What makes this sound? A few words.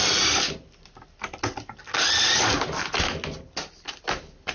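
drill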